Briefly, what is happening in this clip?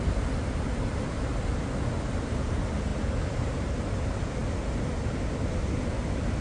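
Dhuandhar Falls on the Narmada River: a steady, loud rush of water pouring over rock ledges.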